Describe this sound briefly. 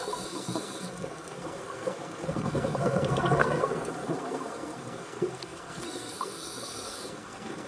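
Scuba diver breathing through a regulator underwater.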